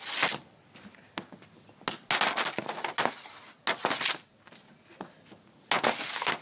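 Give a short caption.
Street hockey shots off a plastic shooting pad: a stick blade scraping and slapping across the pad, with sharp cracks as balls are struck.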